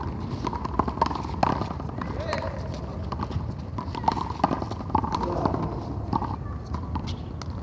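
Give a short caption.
A handball rally: sharp, irregular slaps of the small rubber ball struck by hand and hitting the concrete wall, mixed with players' quick footsteps on the court.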